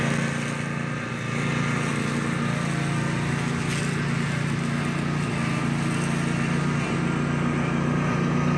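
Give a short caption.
Cub Cadet zero-turn riding mower running steadily under load, its engine and blades cutting tall grass.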